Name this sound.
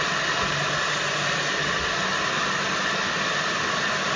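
blender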